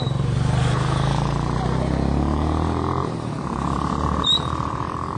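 A vehicle engine passing on the highway: a steady low drone that falls slowly in pitch over the first few seconds, then settles into a steadier hum. One short, sharp high squeak comes about four and a half seconds in.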